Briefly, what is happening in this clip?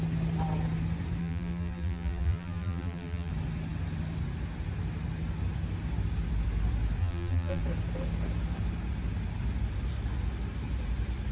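Steady low drone of slow-moving vehicle engines as flower-covered parade floats roll past.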